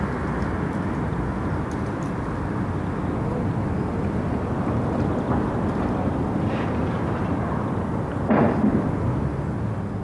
The Drive Westfield Drive Parker Avenue
Over the wall
snowdrops and crocuses
push up through the cold wind
North East England, England, United Kingdom, 4 March 2021, 13:51